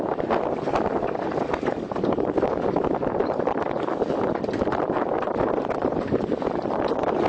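Wind noise on the microphone over water splashing against the hull of a small open boat at sea, a steady rushing noise with many small crackles.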